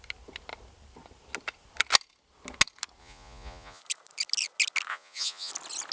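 Sharp metallic clicks and knocks from a shot-up blank-firing pistol being handled, with a denser run of rapid clicking and clatter in the second half.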